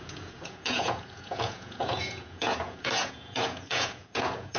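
Metal spatula scraping and knocking against a pan while thick, cooked semolina for rava kesari is stirred and its lumps broken up. The strokes come about twice a second and grow louder after the first second.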